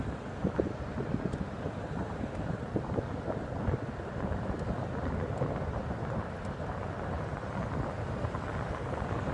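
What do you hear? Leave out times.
Wind rushing over a phone microphone held outside a moving car's window, with road rumble underneath.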